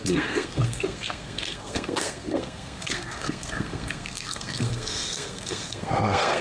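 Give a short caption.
Close-up wet eating sounds from hand-eating fufu and chicken pepper soup: fingers squishing soft fufu through the soup.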